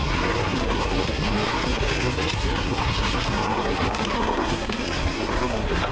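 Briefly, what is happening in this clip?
Steady wind buffeting the microphone, a loud low rumble with the rush of a boat moving through water beneath it.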